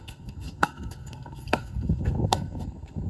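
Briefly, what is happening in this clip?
Pickleball paddles striking the plastic ball in a rally.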